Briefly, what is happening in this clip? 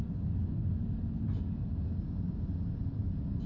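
NS double-deck intercity train (DDZ) running on the rails, heard from the driver's cab: a steady low rumble with scattered light clicks, slowly getting quieter.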